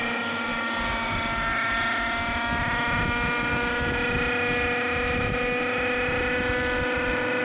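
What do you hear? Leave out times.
T-Rex 600 Nitro Pro RC helicopter in flight: its OS 50 Hyper two-stroke nitro engine with a Hatori performance muffler runs at a steady high pitch, a whine with many overtones.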